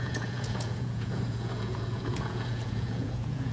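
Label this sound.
room tone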